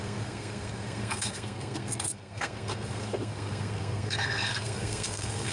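A steady low hum in a kitchen, with a few light clicks and a short scrape about four and a half seconds in as a roti is handled and turned on a flat iron tawa over a gas burner.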